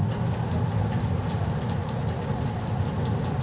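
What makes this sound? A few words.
hum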